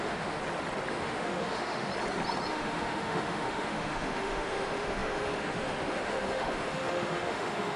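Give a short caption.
Storm-swollen river rushing through rapids: a steady, even rush of churning whitewater.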